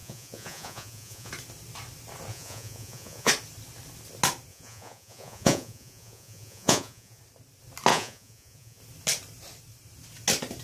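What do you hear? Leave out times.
An axe splitting firewood.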